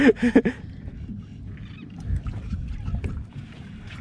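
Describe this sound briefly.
Wind on the microphone and water sloshing against a small open boat's hull, a steady rush with a low rumble and a few faint clicks.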